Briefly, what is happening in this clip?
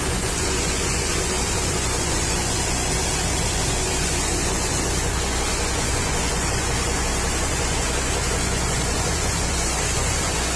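A high-pressure water jet from a thick hose hissing steadily as it blasts a mining dump truck's tyres and wheel, over a steadily running engine.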